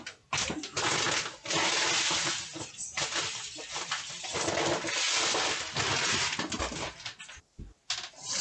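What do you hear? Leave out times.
Kitchen work at the counter and stove. Irregular rushing and clattering come first.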